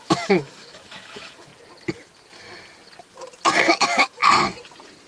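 A person coughing: a bout of coughs at the start, another single cough about half a second in, and a second bout about three and a half seconds in.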